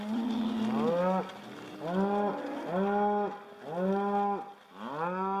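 Cattle mooing: about five drawn-out moos in quick succession, each lasting around a second and rising in pitch as it begins.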